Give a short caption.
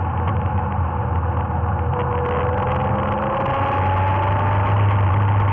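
Motorcycle engine running steadily on the road, its pitch slowly rising and falling with speed.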